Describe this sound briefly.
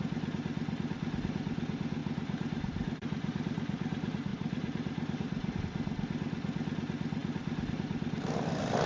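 Cruiser motorcycle engine running steadily at idle.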